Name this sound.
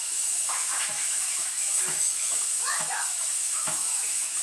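kitchen faucet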